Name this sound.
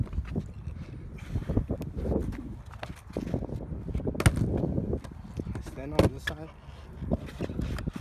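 skateboard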